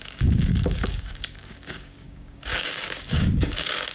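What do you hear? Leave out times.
Clear crunchy slime full of small clear beads being squeezed and stretched by hand, crackling and crunching.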